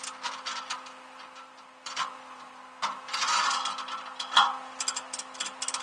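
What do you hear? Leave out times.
Metal tie-down gear clanking, rattling and clicking in irregular bursts as a truck is secured on a tow truck's flatbed.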